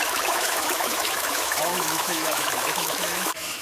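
Water rushing steadily over a running sluice box's riffles in a creek, cutting off suddenly about three and a half seconds in. Faint voices can be heard in the background.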